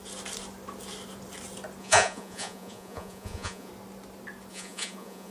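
Kitchen knife and green bell pepper being handled on a wooden cutting board: scattered taps and clicks, the loudest knock about one and a half seconds in, over a steady low hum.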